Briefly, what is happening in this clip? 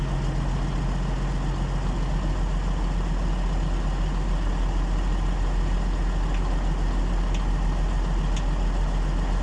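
Heavy diesel engines idling steadily.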